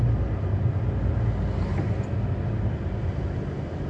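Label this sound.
truck engine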